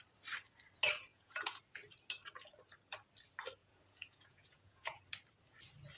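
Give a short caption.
Raw chicken pieces being mixed with a green paste in a glass bowl, heard as short irregular wet clicks and scrapes.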